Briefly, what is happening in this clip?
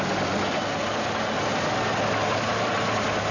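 Caterpillar 963C track loader's diesel engine running steadily under load as the machine pushes dirt.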